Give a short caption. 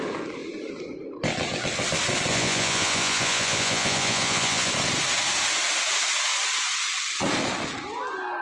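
A fireworks display.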